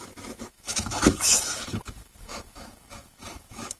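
Irregular scraping and rustling strokes of a hobby knife cutting and trimming sheet gasket material, with the loudest scrape about one and a half seconds in.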